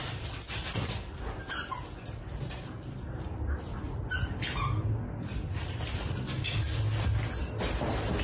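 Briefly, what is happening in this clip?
Husky playing with a plush toy on a tiled floor: claws clicking and pattering on the tiles, the toy rustling and being chewed.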